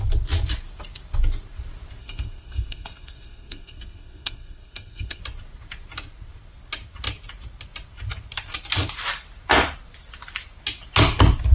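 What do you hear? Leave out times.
Hand ratchet clicking in several runs of quick clicks as the bolts holding an old drive-by-wire throttle body to a GM LS truck intake are backed out.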